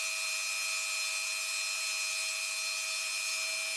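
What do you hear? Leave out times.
Rotary tool mounted as the spindle of a mostly 3D-printed CNC router, running with a steady high-pitched whine as its bit mills an outline into green foam board.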